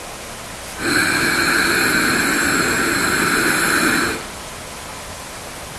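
One long, audible breath drawn through the nose, beginning about a second in and lasting about three seconds, as part of paced box breathing.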